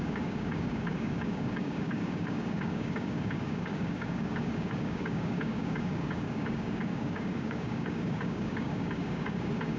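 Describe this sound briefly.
Semi truck's diesel engine idling steadily, heard from inside the cab, with a regular light ticking running through it.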